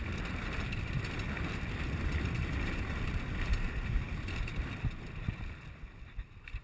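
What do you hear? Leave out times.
Mountain bike descending a dirt trail, heard from a handlebar-mounted camera: wind buffeting the microphone and tyres rumbling over dirt, with frequent clicks and knocks as the bike rattles over bumps.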